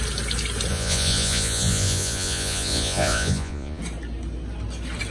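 Kitchen faucet running into a stainless steel sink while baby bella mushrooms are rinsed under the stream by hand; the water stops about three and a half seconds in.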